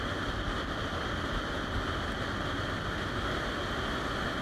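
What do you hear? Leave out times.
A 2013 Triumph Rocket 3 Touring's three-cylinder engine cruising at road speed, mixed with steady wind rush, heard from the handlebars.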